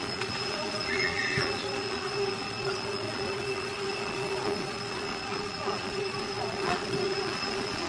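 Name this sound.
aircraft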